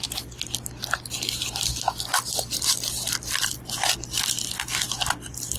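Wrapping on a packaged item being handled and pulled open by hand, with irregular crinkling and crackling made of many short, sharp crackles.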